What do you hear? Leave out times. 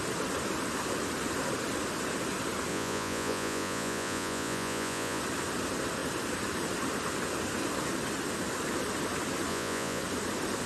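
Small fast-flowing stream rushing over rocks: a steady, even rush of water.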